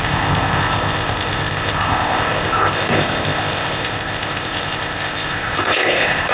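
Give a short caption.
A ladle scooping thick curry out of a non-stick pan.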